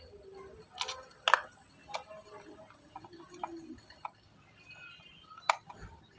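Scattered light clicks and taps of a small screwdriver and hard plastic toy boat parts being handled while screws are fitted into the hull.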